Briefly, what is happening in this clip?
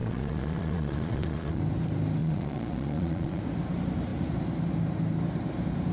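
Jaguar E-Type's inline-six engine idling steadily with an even, low note.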